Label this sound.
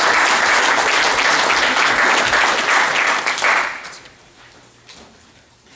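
crowd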